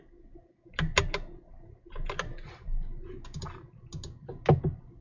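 Computer keyboard keys being typed in short, irregular bursts of clicks, a few keystrokes louder than the rest.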